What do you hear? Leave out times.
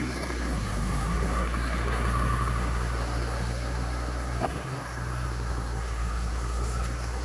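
Heavy earthmoving machine's diesel engine running steadily under work.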